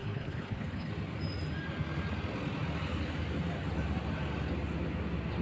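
Steady outdoor background noise: a continuous rumble and hiss with no distinct events, of the kind heard beside a road.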